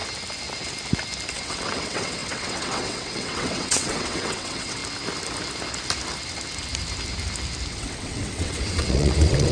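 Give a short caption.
Steady rain with rolling thunder.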